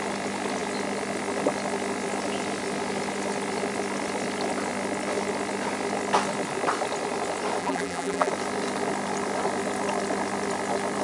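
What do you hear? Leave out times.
Aquarium filter equipment running: a faint steady hum with bubbling, crackling water and a few small clicks.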